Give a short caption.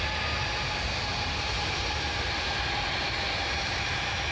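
Jet airliner engines whining, a steady layered whine that drifts slowly in pitch, over a continuous low rumble.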